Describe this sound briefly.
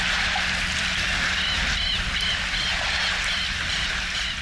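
Outdoor ambience: a steady rushing hiss over a low hum.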